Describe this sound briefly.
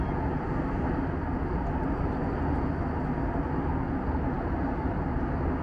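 Steady cabin noise of an Airbus A321 in cruise: the even rush of airflow and jet engines heard inside the cabin, with a low steady hum.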